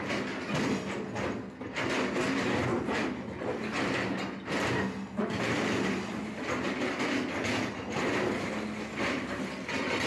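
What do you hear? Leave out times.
SANY hydraulic excavator digging in broken rock: its engine keeps up a steady hum while the steel bucket scrapes and knocks against the rock, and loose stones clatter irregularly.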